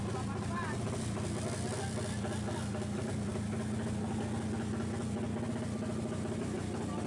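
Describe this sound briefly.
A drag-race motorcycle engine of 350 cc idling steadily throughout, with voices over it.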